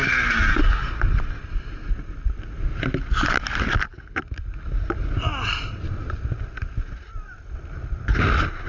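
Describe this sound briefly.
KTM enduro motorcycle engine revving up and down constantly while riding a rough trail.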